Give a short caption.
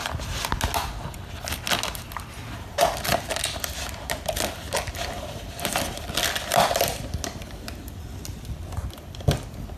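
Thin protective plastic film being peeled off a clear plastic face shield and handled, crinkling and crackling in irregular bursts.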